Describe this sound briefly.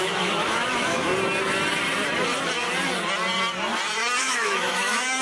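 Several 1/5-scale Losi 5ive-T radio-controlled trucks racing, their small two-stroke petrol engines revving up and down together, with overlapping pitches that keep rising and falling.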